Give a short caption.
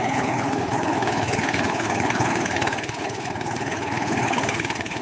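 Small engine of a rice threshing machine running steadily.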